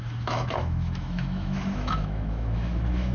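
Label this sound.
car engine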